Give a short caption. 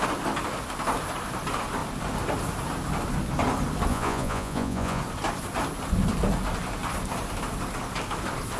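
Steady rain pattering and dripping.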